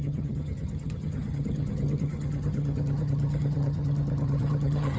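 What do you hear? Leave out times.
Universal M25XP three-cylinder marine diesel running steadily, heard close up in its open engine compartment with a fast, even clatter; the owner considers these sounds bad.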